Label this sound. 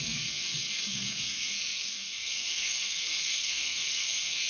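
tap water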